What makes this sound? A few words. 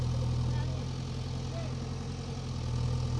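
backhoe loader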